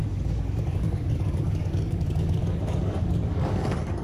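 Cobra-replica roadster's engine running loud and deep through its side-exit exhaust pipes as the car drives slowly past at low speed.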